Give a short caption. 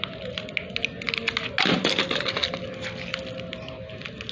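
Crinkling and crackling of a plastic snack packet being handled.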